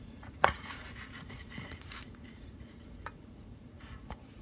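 Kitchen prep on a wooden cutting board: a single sharp knock on the board about half a second in, then light rustling of dry garlic skins and a couple of faint clicks.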